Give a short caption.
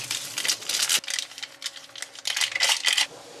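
Kitchen sounds.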